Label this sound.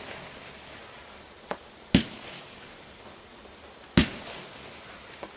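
fireworks cake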